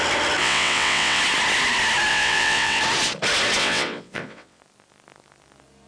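Loud rushing skid-and-scrape noise from a forklift truck in an overturning test, with a faint falling squeal, cut off abruptly about three and a half seconds in; after that it is much quieter, with faint steady tones.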